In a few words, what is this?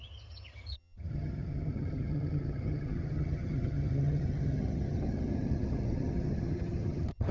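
birds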